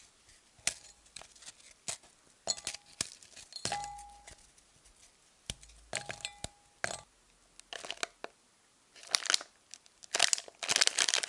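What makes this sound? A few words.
food preparation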